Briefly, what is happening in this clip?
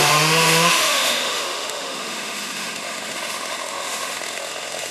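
PC 75 motorized palm cutter (pole pruner) running at high revs while cutting oil palm fronds, its pitch wavering with two brief dips.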